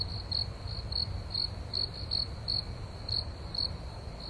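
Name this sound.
cricket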